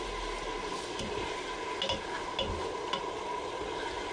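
Lamb pieces and whole spices sizzling steadily in hot oil in an aluminium pot: the meat's first fry in oil. A plastic slotted spatula stirs them and knocks sharply against the pot three times around the middle.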